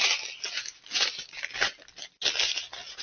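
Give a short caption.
Small plastic bags of diamond painting drills crinkling as a strand of them is handled, in several rustling bursts.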